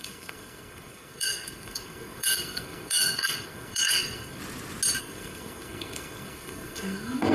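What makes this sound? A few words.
frying pan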